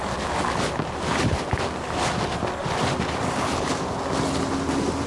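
Rustling and scuffing in dry pine-needle litter, with a few sharp knocks around a second in, over a steady outdoor hiss. A low steady hum comes in about three seconds in.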